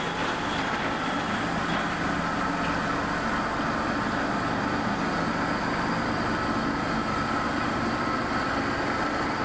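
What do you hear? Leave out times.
A CBFI HYF50 plate ice machine running with its refrigeration compressor, making a steady mechanical hum and hiss with a few held tones.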